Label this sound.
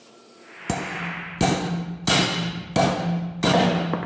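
hammer drill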